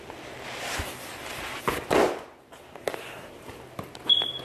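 Footsteps and knocks of someone moving about, with one loud thump about two seconds in and a short high squeak near the end.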